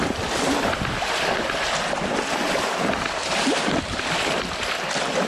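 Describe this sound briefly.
Water rushing and splashing through a small river rapid as an inflatable kayak runs it, a steady noisy wash with small gurgles throughout.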